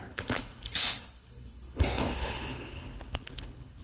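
Handling noise from a phone being picked up and moved: a few sharp clicks and knocks in the first second, a single thud at about two seconds, then faint ticks.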